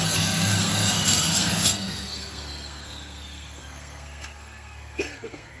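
Angle grinder grinding steel pipe, switched off about two seconds in; the disc then winds down with a slowly falling whine.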